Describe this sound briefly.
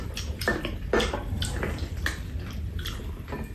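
Two people eating a stir-fry at the table: chewing, with irregular light clicks of metal spoons and chopsticks against bowls and the frying pan.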